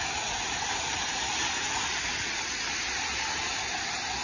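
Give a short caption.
Vehicles driving through deep floodwater on a road.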